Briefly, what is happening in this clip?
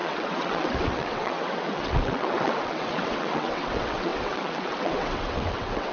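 Shallow river rushing over cobbles in a riffle, a steady wash of water.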